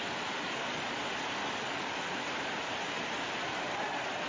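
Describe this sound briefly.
Steady rushing hiss of outdoor noise, even in level throughout.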